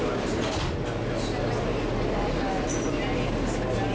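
New York City subway train running, heard from inside the car: a steady low hum and rumble, with passengers' voices in the background and a single clunk about three-quarters of a second in.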